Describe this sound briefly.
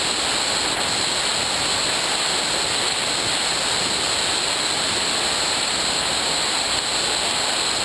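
Steady rush of air and motor noise picked up by a GoPro mounted on a model plane in flight, with a constant high whine running through it.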